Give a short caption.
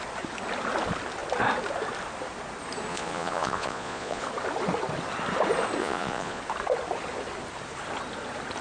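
Light, irregular splashing and swishing of water in a shallow stream, with a few sharp clicks.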